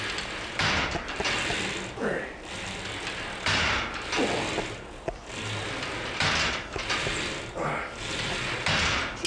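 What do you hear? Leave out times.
Cable machine weight stack rising and falling on its guide rods during repeated low cable deadlift pulls, the plates clanking with each rep.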